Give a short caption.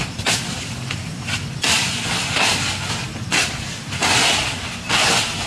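Branches and vines in a leafy thicket being cut with a blade.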